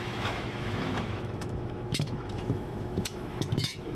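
Steady hum of an electric fan and workshop machinery, broken by a few sharp knocks: one about two seconds in and a quick run of them near the end.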